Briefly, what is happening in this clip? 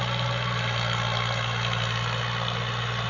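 New Holland TT55 tractor's diesel engine running steadily under load as it drives a PTO rotavator tilling the soil, with a deep, even hum. It fades a little as the tractor moves away.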